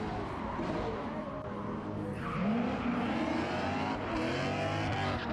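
Drift car's engine revving up and down repeatedly while its tyres squeal in a slide, the tyre noise growing louder about halfway through.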